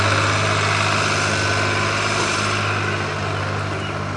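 A steady engine drone: a constant low hum under a hiss that eases off slightly about two and a half seconds in.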